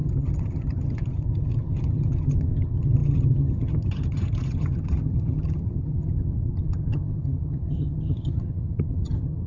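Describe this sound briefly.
Road noise inside a moving car's cabin: a steady low rumble from the engine and tyres, with scattered light clicks and rustles over it.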